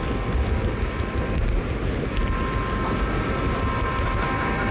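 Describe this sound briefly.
Steady rumble of a model train's wheels rolling along the track, heard from a camera riding on the train, with occasional sharp clicks.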